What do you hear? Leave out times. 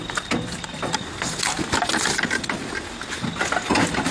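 Butchering sounds from a hanging beef carcass: scattered knocks and scraping.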